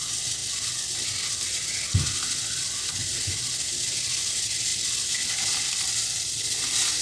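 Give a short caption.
Steady hiss of water at a rolling boil in an aluminium pot on a lit gas burner, as rice ada flakes are tipped in from a ceramic bowl.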